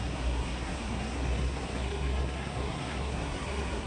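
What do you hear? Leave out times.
Road traffic noise: a steady wash of tyres and engines from cars, buses and motorcycles passing on a multi-lane road.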